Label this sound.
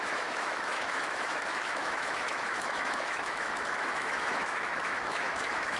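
applause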